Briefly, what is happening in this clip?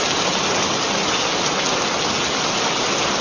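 Steady rain falling: a dense, even hiss that holds at one level, with scattered faint drop ticks.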